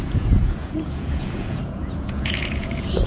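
Low, uneven rumble of wind on the microphone over open water, with a single thump about half a second in. A voice calls out at the very end.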